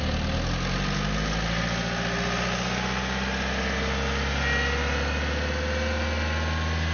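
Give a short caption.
Bobcat T300 compact track loader's diesel engine running at low idle.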